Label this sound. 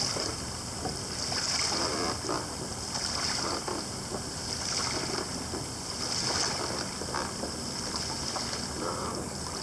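water splashing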